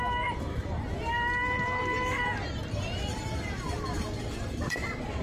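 A bat hitting a pitched ball: one sharp crack about four and a half seconds in, the loudest sound, followed by scattered voices. Before it, two long, high calls are held at a steady pitch.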